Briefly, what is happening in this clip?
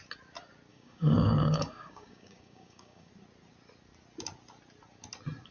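Scattered computer mouse clicks, a few at a time.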